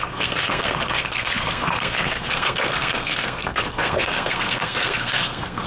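Cat's Meow battery-powered cat toy running: its motor-driven wand rattles and scrapes under the fabric cover in a fast, continuous clatter of clicks.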